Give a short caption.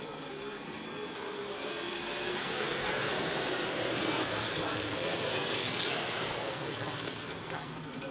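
A field of Sportsman stock cars racing, their engines running hard.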